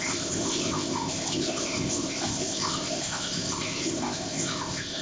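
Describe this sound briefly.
Steady trickling of running water from off-picture, with many small splashes and a steady low hum underneath.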